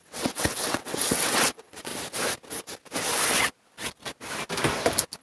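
Pigeon pecking at grain in a plastic bowl, the grain rattling and scraping against the bowl in irregular short bursts with brief gaps between them.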